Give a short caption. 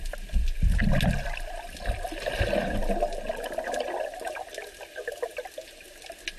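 Muffled underwater water noise heard through a camera mounted on a speargun: low rumbling and swishing of moving water with some bubbling, broken by irregular dull knocks from handling. A faint steady high tone runs underneath.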